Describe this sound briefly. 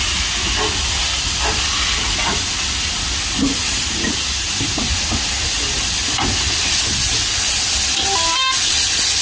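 Taff Vale Railway Class 02 0-6-2T tank engine No.85 hissing steam steadily as it runs slowly up to its coaches.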